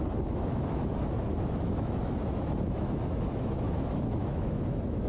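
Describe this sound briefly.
Steady low rumble of wind and tyre noise from a car driving at road speed, with wind rushing over the microphone.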